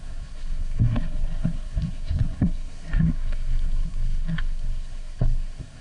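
Camera handling noise: a series of knocks and bumps over a low rumble. The loudest bumps come about two and a half seconds in and again near the end.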